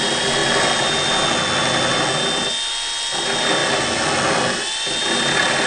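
Electric drill running steadily, spinning a rotary thread repair cutter that grinds along a bolt's damaged threads to clean them up. The grinding noise drops briefly about two and a half seconds in, again about four and a half seconds in, and near the end.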